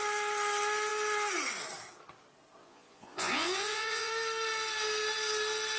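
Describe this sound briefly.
Electric mini grinder's motor running at a steady high whine as it grinds ragi (finger millet) to powder.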